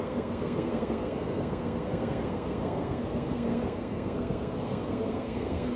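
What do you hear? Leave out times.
Shinkansen bullet train pulling in along the platform.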